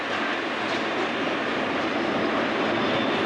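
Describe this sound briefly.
BNSF intermodal freight cars rolling past on the rails.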